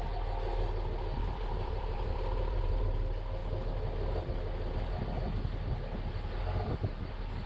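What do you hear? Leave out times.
A vehicle engine idling steadily, a low continuous hum.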